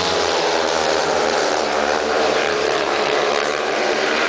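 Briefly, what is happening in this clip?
Four speedway bikes' 500 cc single-cylinder methanol engines racing round the track, a loud continuous engine note whose pitch rises and falls as the riders throttle on and off through the bends.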